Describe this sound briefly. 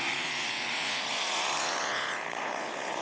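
Snow bikes' dirt-bike engines revving, the pitch rising and falling constantly with the throttle as they ride through deep powder.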